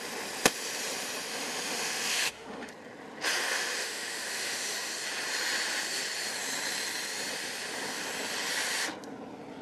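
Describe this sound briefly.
Oxy-fuel cutting torch cutting a saddle into galvanized steel pipe.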